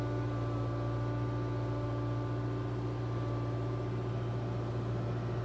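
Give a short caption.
Kubota KX057-4 mini excavator's diesel engine running steadily under hydraulic load as the boom, bucket and thumb grab and lift a log.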